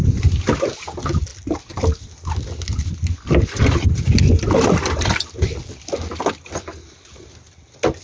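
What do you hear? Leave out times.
Irregular knocks and rustles from handling a plastic handline spool and fishing line aboard a small boat, with a low rumble under them.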